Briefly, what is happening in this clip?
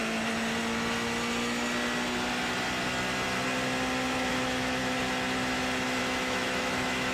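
Porsche 919 Hybrid's turbocharged 2.0-litre V4 heard onboard at racing speed.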